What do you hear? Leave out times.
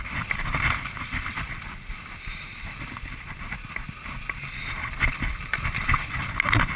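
Skis sliding and carving over snow, heard through a GoPro camera: a rushing scrape that rises and falls with the turns.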